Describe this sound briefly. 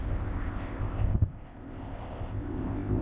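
Suzuki DR650SE's single-cylinder four-stroke engine, breathing through an FMF Powerbomb header and FMF exhaust, pulling hard under acceleration.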